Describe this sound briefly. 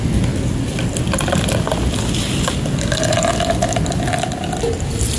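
Green juice dripping and trickling into a bowl of frothy liquid as a handful of pounded common blue violet leaves is squeezed by hand. Later it turns into denser splashing as the liquid is poured through a mesh strainer.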